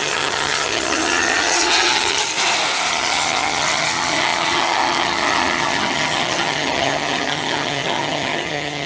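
Two cars launching and accelerating hard down a drag strip, one of them a Pontiac GTO V8. The engine pitch climbs, drops at gear changes about one and two seconds in, and then holds steadier as the cars pull away.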